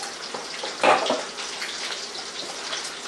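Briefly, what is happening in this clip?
Bacon sizzling in a frying pan, a steady hiss.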